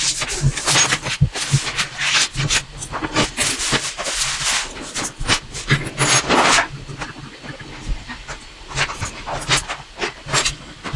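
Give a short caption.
Small metal parts, nuts and bolts of a construction kit clicking and rattling as they are handled and screwed together by hand.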